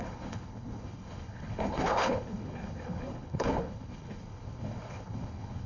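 Spatula stirring and scraping diced bacon, peppers and onion in a skillet, with a longer scrape about two seconds in and a single sharp knock on the pan about three and a half seconds in.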